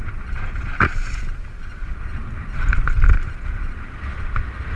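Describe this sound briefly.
Mountain bike riding down a rough dirt singletrack: wind buffeting the camera microphone and tyre noise over dirt, with several sharp knocks and rattles from bumps in the trail.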